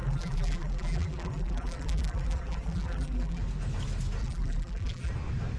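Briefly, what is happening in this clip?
Mercedes-Benz OH 1526 bus under way: its diesel engine drones steadily under road noise, with scattered light knocks and rattles.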